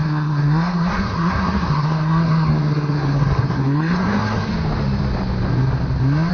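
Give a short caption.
Snowmobile engine revving up and down over and over as the sled runs along the trail.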